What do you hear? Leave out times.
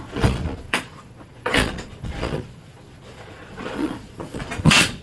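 Steel ammunition can being worked out of its crate frame and handled over a wooden floor: scrapes and a series of metallic knocks.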